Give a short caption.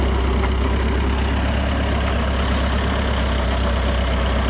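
Compact vineyard tractor's engine running steadily with a deep, even hum as it pulls an inter-row cultivator through the soil.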